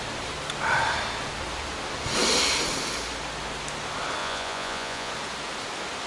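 A man breathing hard through his mouth against the burning of plant drops in his eyes: a short voiced exhale about a second in, then a louder hissing breath about two and a half seconds in, over a steady background hiss.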